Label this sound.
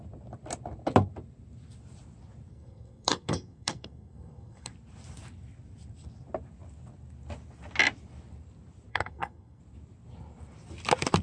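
ratchet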